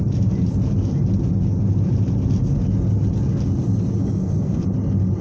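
Cabin noise of a 2002 Fiat Uno Mille Fire under way: its 1.0-litre four-cylinder engine running at a steady speed with road and tyre noise, a constant low hum.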